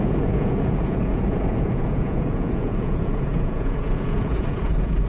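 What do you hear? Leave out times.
Car wash machinery heard from inside the car's cabin.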